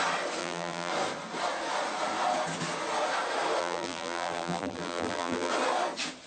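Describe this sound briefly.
Wooden hand plane shaving a softwood board, one hissing stroke after another.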